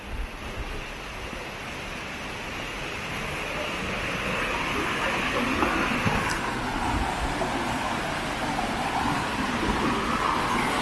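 Stream water rushing over rocks below a footbridge: a steady rush that grows gradually louder.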